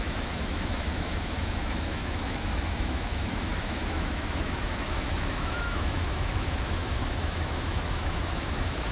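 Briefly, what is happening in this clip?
A waterfall heard from just behind its falling curtain of water: a steady rushing hiss with a deep rumble underneath.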